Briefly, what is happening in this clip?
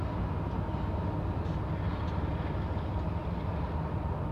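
BNSF intermodal freight train rolling across a long railway bridge over a lake: a steady low rumble, with a faint ringing note over it, slowly fading as the train moves away.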